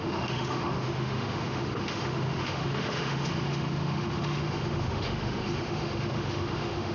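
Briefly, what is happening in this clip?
Bricks being laid on top of a wall: scattered light knocks and taps of brick and trowel.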